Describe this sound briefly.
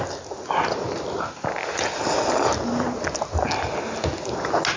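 Close-up eating sounds of two people eating chicken curry and rice by hand: chewing, lip smacks and bites, with scattered sharp clicks and a few louder mouth sounds.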